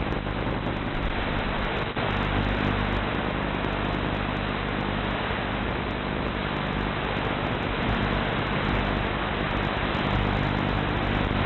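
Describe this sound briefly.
Electric motors and rotors of a 450-size radio-controlled model aircraft hovering, heard from its onboard camera as a steady motor hum with rushing air noise over it.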